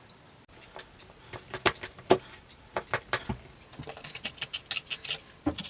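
A serrated knife cutting through a baked apple pie: a faint run of irregular crisp clicks and taps as the blade crunches through the crust, starting about half a second in.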